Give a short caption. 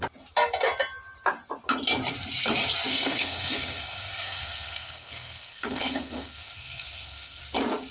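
Metal spoon clinking and scraping against a steel kadai on a gas stove.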